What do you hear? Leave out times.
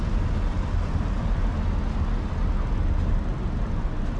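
Steady low rumble of wind buffeting the microphone on a moving bicycle, with road noise in the background.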